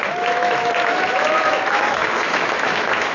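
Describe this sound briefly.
Audience applauding.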